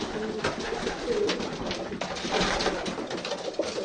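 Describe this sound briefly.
Racing pigeons, widowhood cocks in their loft nest boxes, cooing continuously, several birds overlapping, with scattered short clicks among them.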